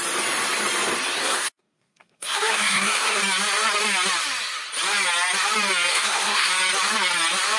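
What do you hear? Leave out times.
Electric hand planer running and cutting along a wooden board, its motor pitch wavering as the blade bites. It runs in several passes, with short drops and breaks between them.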